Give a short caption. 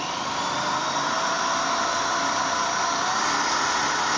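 Electric drill running under load as it bores a bolt hole through a stack of plastic shims into a boat's transom, a steady motor whine.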